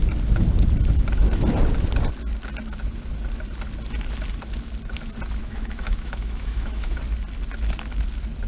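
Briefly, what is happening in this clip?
Wind buffeting an action camera's microphone while a mountain bike rolls over a dirt and gravel track, with a steady crackle of tyres and rattles on the rough surface.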